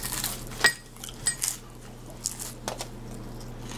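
Crunching of a baked hard-shell taco being bitten and chewed, with one sharp ringing clink just under a second in and a few small crackles after it.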